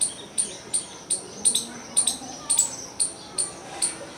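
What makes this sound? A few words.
animal call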